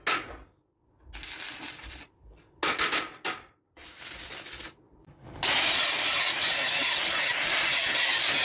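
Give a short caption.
Angle grinder with a thin cut-off disc cutting slots into the edge of a steel blade.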